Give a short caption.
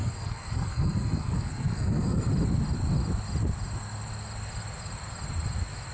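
Insects trilling in a steady high drone over gusty wind rumble on the microphone, with the faint steady hum of a distant propeller aircraft engine underneath.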